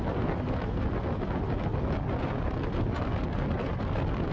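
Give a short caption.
Motorcycle cruising at road speed: a steady engine drone mixed with wind rushing over the microphone.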